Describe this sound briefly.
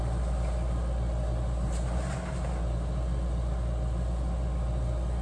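Diesel engine of a John Deere tracked excavator running steadily at work, with intermittent cracks and crunches of timber and siding breaking as the machine tears into a wooden house.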